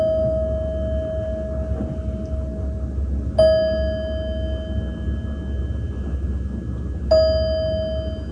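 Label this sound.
singing bowl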